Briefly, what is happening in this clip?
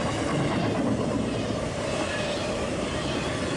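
Intermodal freight cars loaded with double-stacked containers and highway trailers rolling past at speed: a steady rumble and rattle of wheels on rail, with repeated clacks as the wheels pass over joints. A steady high tone, likely wheel squeal, runs through it.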